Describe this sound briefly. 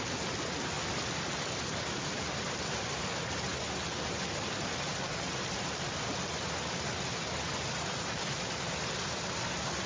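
Torrential rain falling steadily onto a flooded road.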